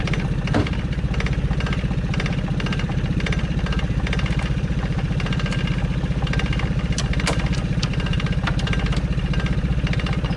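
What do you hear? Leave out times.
Boat's outboard motor idling steadily, with a few sharp clicks and knocks now and then.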